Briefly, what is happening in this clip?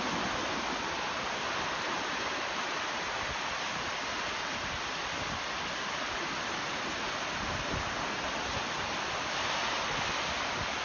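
Ocean surf.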